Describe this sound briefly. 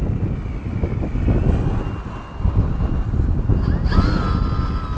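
Wind rumbling on the microphone.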